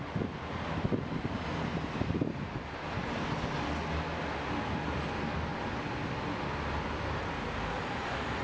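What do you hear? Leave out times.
City street traffic noise around an open-top double-decker tour bus.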